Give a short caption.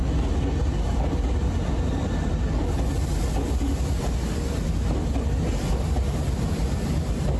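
Nankai 6200-series electric train running in alongside the platform.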